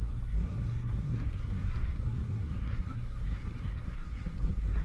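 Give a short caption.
A car driving along a road: a steady low rumble of engine, tyres and wind buffeting a camera mounted on the car's outside.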